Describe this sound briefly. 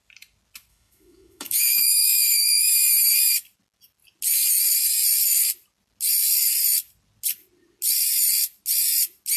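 Small geared motor of a homemade 3D-printed cordless electric screwdriver running in about seven short bursts, a high-pitched whine each time, with small clicks and handling noises in the gaps.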